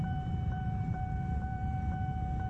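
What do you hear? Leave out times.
Railway level-crossing warning alarm sounding a steady, unbroken tone, which signals an approaching train, over a constant low rumble.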